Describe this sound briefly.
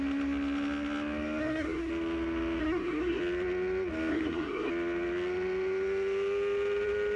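Motorcycle engine heard from on the bike.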